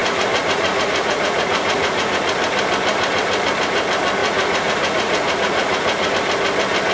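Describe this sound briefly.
Bosch Logixx WAS32461 washing machine running with its drum turning the load: a steady mechanical whir with a fast, even pulse.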